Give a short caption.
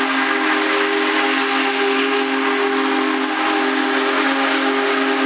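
Union Pacific Big Boy No. 4014 steam locomotive approaching with a steady rumble and hiss.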